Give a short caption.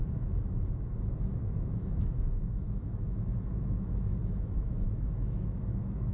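Steady low rumble of a moving vehicle, even in level with no breaks.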